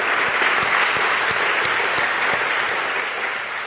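Audience applauding, a dense even clatter of many hands clapping that starts to fade near the end.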